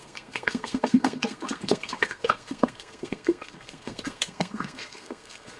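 Plastic bottle of Citristrip paint stripper being shaken hard by a gloved hand: a rapid, irregular run of sloshing and knocking that dies away about four and a half seconds in.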